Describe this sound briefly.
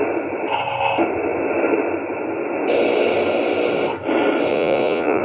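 Ghost-hunting spirit box sweeping through radio frequencies.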